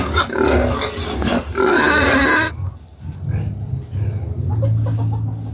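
Hybrid fattening pigs grunting in a concrete pen. It is loud and busy at first, then drops suddenly after nearly three seconds to quieter, low drawn-out grunts.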